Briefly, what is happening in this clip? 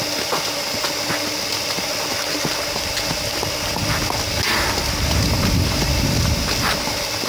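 Hoofbeats of a horse trotting loose on soft dirt, a run of faint irregular thuds.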